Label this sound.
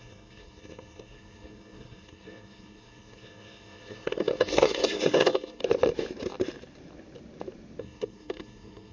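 rustling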